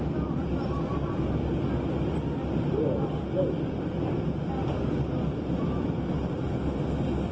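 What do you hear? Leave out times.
Steady low rumble of a city transit bus idling while stopped, heard from inside the cabin, with faint passenger voices.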